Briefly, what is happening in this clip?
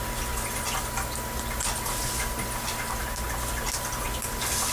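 Steady low hum with a thin high tone over it, and a few sharp light clicks, about five spread through, of the snaps on a baby sleeper being pressed shut.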